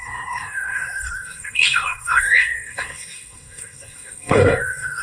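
Birds calling: a few short whistled calls that slide up and down in pitch, and one sharp knock a little before the end.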